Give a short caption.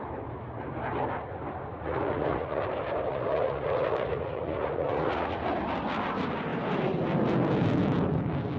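Jet noise from the single Volvo RM12 turbofan of a Saab JAS 39C Gripen in a display routine.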